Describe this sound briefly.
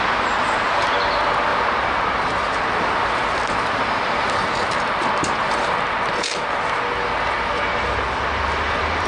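Gas-fired melting furnace burner running with a steady, even rushing noise, broken by a few sharp clicks.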